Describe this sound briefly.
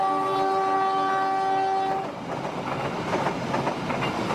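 Diesel locomotive horns sounding in separate blasts.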